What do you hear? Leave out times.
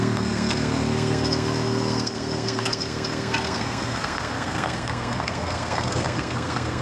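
Car engines running as vehicles drive slowly past on a dirt road.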